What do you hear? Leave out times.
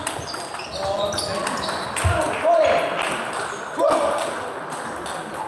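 Table tennis balls clicking off bats and tables in a sports hall, with strokes from several tables at once.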